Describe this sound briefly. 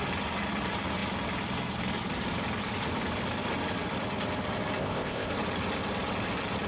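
Drag race cars' engines running loud and steady while staged at the starting line.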